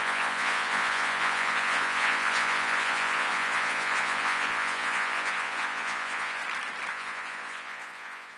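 Audience applauding steadily, the applause tapering off over the last few seconds.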